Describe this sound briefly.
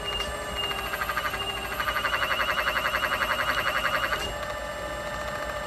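Small hydraulic breaker with a chisel bit hammering on a brick.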